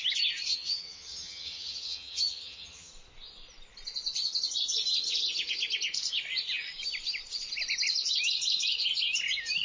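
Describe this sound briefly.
Many birds chirping together, a dense chorus of rapid, high-pitched calls.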